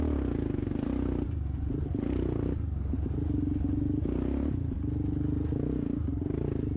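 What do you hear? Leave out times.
Yamaha Raptor quad's engine pulling hard under full throttle over a rough woods trail.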